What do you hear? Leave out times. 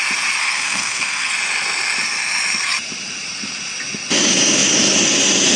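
A few sharp clicks and taps as a single-burner camp stove is handled.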